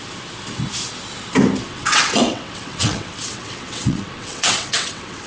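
Kitchen clatter: a string of irregular knocks and thumps, like cupboards, utensils and containers being handled, the loudest a little under one and a half seconds in.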